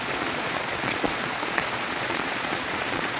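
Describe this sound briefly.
Steady rain falling on broad leaves and wet ground, an even hiss of drops.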